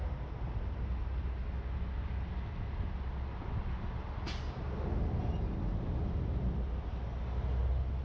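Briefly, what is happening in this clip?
Heavy truck driving through city streets: a steady low diesel engine drone with road and wind noise.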